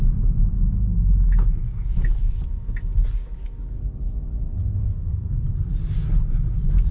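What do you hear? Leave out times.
Steady tyre and road rumble inside the cabin of a Tesla Model 3 Long Range dual-motor electric car on the move.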